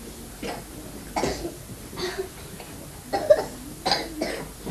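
A few scattered coughs and brief small voices, short separate sounds about a second apart, the loudest about three and a half seconds in.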